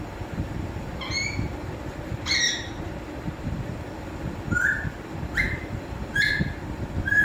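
Grey parrot giving a series of short whistles, roughly one a second with a longer gap in the middle, some notes gliding up or down, over a steady low rumble.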